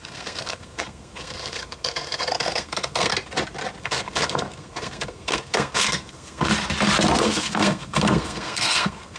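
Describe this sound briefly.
Scissors cutting through a patterned paper envelope in a series of snips, with the paper rustling as it is handled.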